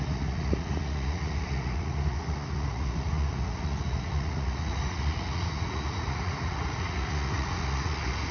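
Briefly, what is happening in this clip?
Boeing 737-800 jet engines running: a steady rush with a high whine on top.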